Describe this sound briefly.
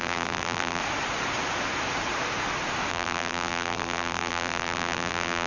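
Heavy rain falling steadily onto a wet paved street, splashing in standing water. It makes an even, unbroken wash of noise.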